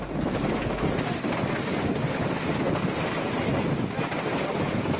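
Heavy rain pouring down on a city street, with wind buffeting the microphone: a steady, even noise with no break.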